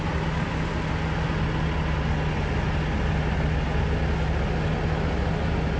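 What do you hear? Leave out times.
A vehicle engine running steadily: a low rumble with a constant low hum.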